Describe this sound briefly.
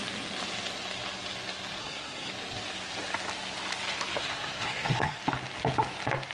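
Sliced onions sizzling as they fry in a nonstick pan, stirred and scraped with a silicone spatula.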